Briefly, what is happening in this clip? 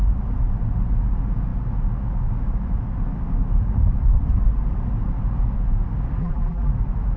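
Steady low drone inside the cabin of a Ford Ranger 2.0 TDCi EcoBlue diesel pickup on the move: engine and tyre noise together, with no sudden changes.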